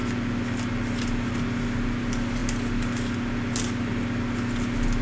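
Trading cards being handled and flipped through: scattered soft clicks and rustles of card stock sliding against card stock, over a steady low hum.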